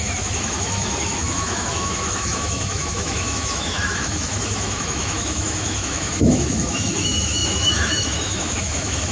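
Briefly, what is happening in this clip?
Outdoor ambience of insects chirring steadily at a high pitch, with scattered short bird calls.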